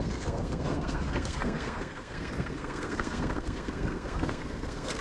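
Wind buffeting the microphone over the rumble and rattle of a Giant Reign E+ electric mountain bike riding fast down a dirt trail, with frequent knocks from bumps. The noise eases briefly about two seconds in.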